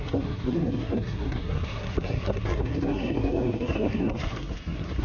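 Wind buffeting an action camera's microphone while riding a mountain bike on dirt singletrack, with a steady rumble of tyres over the trail and scattered clicks and rattles from the bike.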